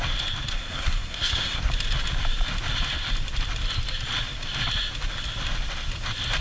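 Three-wheeled dog-mushing cart rolling over a dirt track: a steady low rumble from the wheels with light rattling and clicking from the rig.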